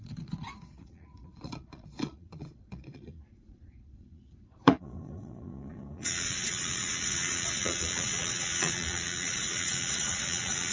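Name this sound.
faucet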